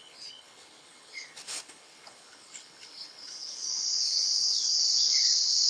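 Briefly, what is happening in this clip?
Scattered bird chirps.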